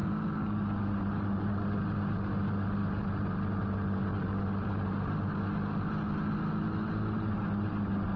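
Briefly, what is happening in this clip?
Dirt-track racing go-kart's engine running hard, heard close from on board the kart, its pitch rising and falling slightly through the corners over a steady rush of noise.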